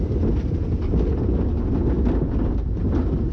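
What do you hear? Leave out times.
Loud, steady rush of wind over the microphone of a chest-mounted camera on a moving roller coaster, together with the rumble of the coaster train.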